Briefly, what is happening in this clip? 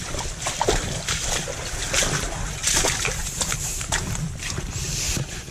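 Hiker's footsteps, scrapes and knocks while scrambling along a rocky forest stream, with water running and a constant low rumble on the microphone.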